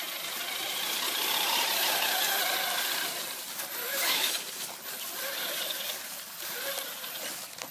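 Traxxas Stampede 4x4 RC monster truck driving over grass: its electric motor and drivetrain whine, the pitch rising and falling with the throttle, over tyre noise. A brief louder burst comes about four seconds in.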